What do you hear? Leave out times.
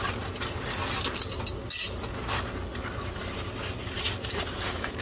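Paper towel rustling as it is folded and rolled around plastic cutlery.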